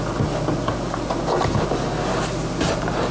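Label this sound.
screen hinge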